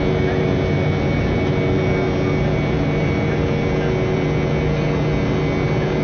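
Jet airliner cabin noise in the climb after takeoff: the engines and rushing airflow make a steady, unchanging roar with a low hum and a faint high whine.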